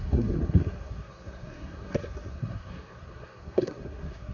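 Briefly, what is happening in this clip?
Tennis ball play.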